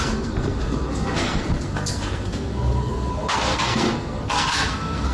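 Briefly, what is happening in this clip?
Fabric rustling and scraping as a large insulated delivery backpack is handled up against the microphone, in several short scratchy bursts over a low steady rumble.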